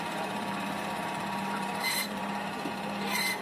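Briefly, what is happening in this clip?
Fish-cutting band saw running with a steady motor hum.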